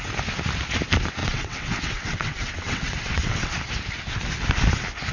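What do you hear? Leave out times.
A quick run of close-microphone ASMR trigger sounds made with pink objects.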